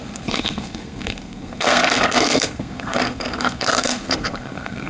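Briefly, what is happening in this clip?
Small servo-mounting parts (bolts, metal sleeves, rubber grommets) tipped out of a small plastic bag onto a wooden tabletop.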